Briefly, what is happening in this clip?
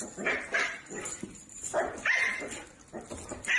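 A dog barking in short, sharp, high barks, mostly in quick pairs, about seven in all.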